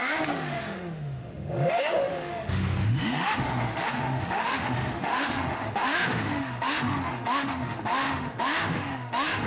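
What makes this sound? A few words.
car engine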